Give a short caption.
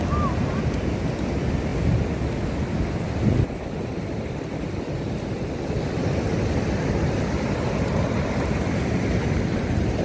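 Steady noise of ocean surf breaking, mixed with wind on the microphone.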